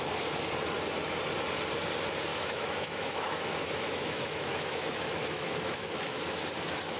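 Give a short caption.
Case sugarcane harvester working in the field: its engine and elevator run steadily while chopped cane billets are discharged into a trailer beside it, a loud, dense, continuous noise.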